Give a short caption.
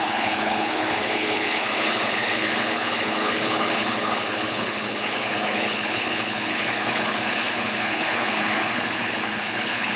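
Lamborghini tractor's diesel engine running steadily under load while it drives Pöttinger disc mowers, the spinning mower discs adding a whirring hiss as they cut standing grass.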